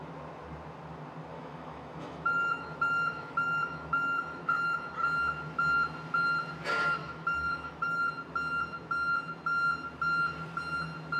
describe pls
Soundscapes > Urban
A work van backing up for a while with a beeping alarm. Eventually a crow gets involved as well.
ambience, caw, city, crow, field-recording, traffic, urban, vehicle